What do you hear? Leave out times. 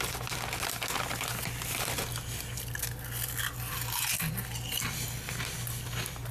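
Crunching and chewing of a ridged (ripple) potato chip, mixed with the crinkle of the foil chip bag being handled.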